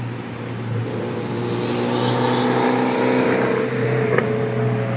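Exhaust of a 2012 Chevy Malibu's 2.4-liter Ecotec four-cylinder idling while it warms up, a steady hum at the tailpipe. The note swells louder through the middle and eases off near the end.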